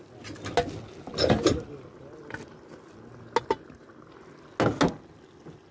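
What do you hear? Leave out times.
Aluminium mess tins and their wire handles knocking and clinking, with scraping, as rice is scooped and the tins are moved.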